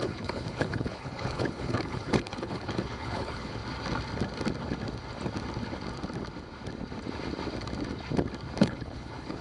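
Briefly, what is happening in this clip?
Dog sled moving along a snowy trail: a steady scraping hiss of the runners over the snow, with frequent sharp knocks and clicks from the sled, a few of them louder, and some wind on the microphone.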